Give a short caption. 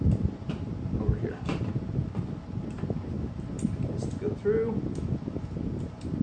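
Aluminium extrusions and small metal hardware handled on a workbench: scattered light clicks and knocks of metal parts.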